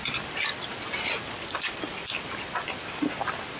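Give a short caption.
Close-miked eating by hand.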